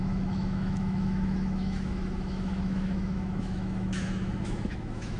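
A steady low mechanical hum, with footsteps on concrete station steps joining about two-thirds of the way through, about two steps a second.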